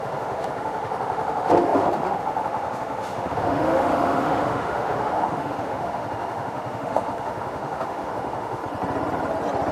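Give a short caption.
Motorcycle engine running at low speed while the bike rolls slowly.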